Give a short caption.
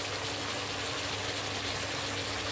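Chicken and string beans sizzling and simmering in adobo sauce in a pan, a steady hiss over a low hum.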